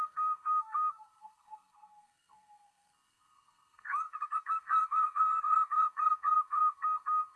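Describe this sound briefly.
Zebra dove (perkutut) call, presented as a female calling to a male.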